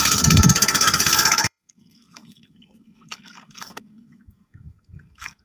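Small petrol engine of an outrigger fishing boat running with a fast even beat, cut off suddenly under one and a half seconds in. Then faint water lapping and small taps against the wooden hull over a faint low hum.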